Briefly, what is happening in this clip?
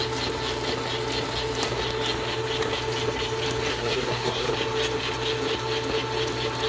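Hobart N50 stand mixer running, its gear-driven motor giving a steady whine with a fast, even rattle above it as the flat beater works stiff cookie dough.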